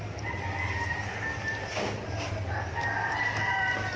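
A rooster crowing faintly, drawn-out high calls that grow stronger toward the end.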